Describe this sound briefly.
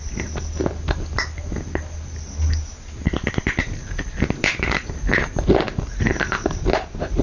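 Teeth biting into a hard, crumbly white block.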